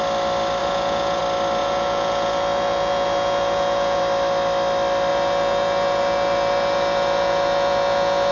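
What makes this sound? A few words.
motor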